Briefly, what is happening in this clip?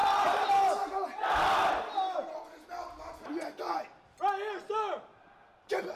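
Marine Corps drill instructors screaming commands and a group of recruits yelling back in unison at the top of their lungs, with short breaks between the bursts of shouting.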